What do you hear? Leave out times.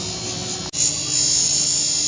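Pedestal bench grinder running, its abrasive wheel grinding the steel cylinder of a hydraulic jack: a steady motor hum under a high grinding hiss.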